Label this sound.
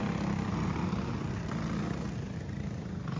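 go-kart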